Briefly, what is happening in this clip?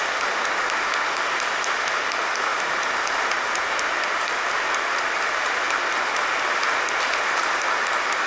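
A large congregation applauding.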